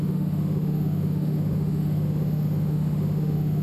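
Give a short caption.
De Havilland Canada DHC-2 Beaver's nine-cylinder Pratt & Whitney R-985 Wasp Junior radial engine and propeller running steadily in flight, heard from inside the cockpit. A loud, even drone that holds one pitch throughout.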